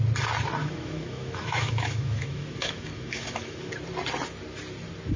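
Handling noise of plastic food packs in a plastic basket: rustling and light clicks and taps, with a sharp click about two and a half seconds in and two soft thumps near the end, over a low steady hum.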